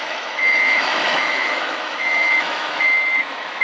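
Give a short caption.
Reversing beeper on a radio-controlled Mercedes-Benz Arocs tipper truck, played through its sound module.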